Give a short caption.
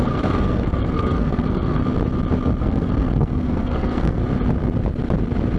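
A vehicle cruising at steady highway speed: an engine drone that holds one pitch throughout, under heavy wind rumble on the microphone.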